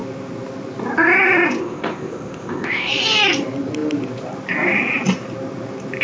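Long-haired white cat meowing four times, short calls about a second and a half apart, the first and last the loudest.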